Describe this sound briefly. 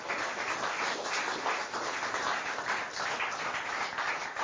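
A crowd of guests applauding, a dense, steady patter of many hands clapping.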